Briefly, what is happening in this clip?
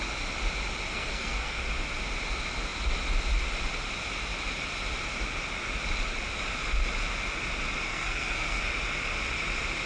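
Steady wash of small surf waves breaking on a sandy beach, with wind buffeting the microphone in scattered low thumps.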